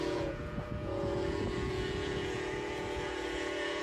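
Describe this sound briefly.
Steam locomotive whistle sounding a chord of several tones in four blasts, long, long, short, long: the standard warning signal for a grade crossing. A low rolling rumble from the train lies underneath.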